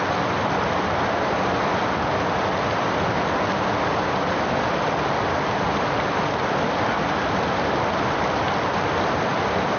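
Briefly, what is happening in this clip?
Mallyan Spout waterfall falling down a rock face and splashing onto boulders, a steady rush of water with no change in level.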